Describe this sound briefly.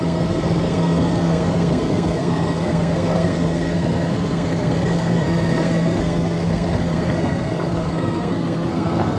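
Helicopter cabin noise in flight.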